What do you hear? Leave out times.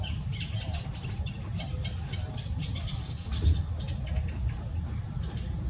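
Birds chirping with many short, scattered high calls over a steady low background rumble.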